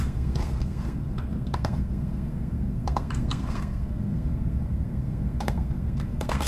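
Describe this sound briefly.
Typing on a computer keyboard: short, irregular keystrokes in small clusters with pauses between them.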